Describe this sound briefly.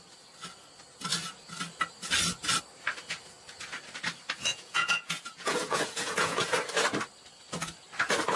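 Mason's trowel working cement mortar on hollow clay bricks: sharp clicks and taps as bricks are knocked into place.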